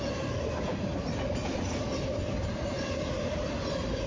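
Double-stack intermodal freight cars of a CN train rolling past at speed: steady wheel rumble and clatter on the rails.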